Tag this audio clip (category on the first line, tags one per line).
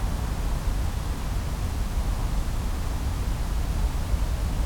Soundscapes > Nature
meadow
alice-holt-forest
natural-soundscape
nature
soundscape
raspberry-pi
phenological-recording
field-recording